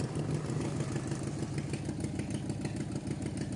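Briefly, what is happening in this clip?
Small riding lawn tractor engine running, its speed rising and falling as the tractor drives off across mud.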